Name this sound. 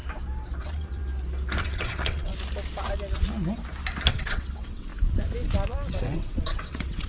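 metal door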